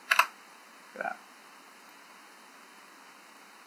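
A quick couple of computer keyboard keystrokes about half a second in, typing a value into a settings field; faint room tone follows.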